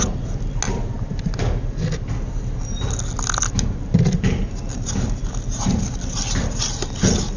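A metal spoon stirring and scraping gram flour and water in a bowl, working it into a thick batter, with irregular clicks and scrapes. The sharpest knock of the spoon comes about four seconds in.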